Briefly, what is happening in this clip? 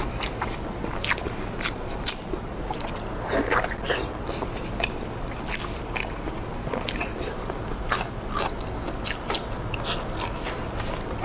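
Close-miked eating: biting and chewing with many short wet mouth clicks and smacks, over a steady low hum.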